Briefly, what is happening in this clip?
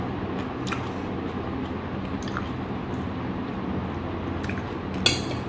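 Metal spoon clinking and scraping against a stainless steel bowl while eating, in scattered short clinks.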